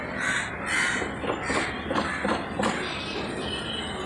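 Crows cawing, several short harsh calls.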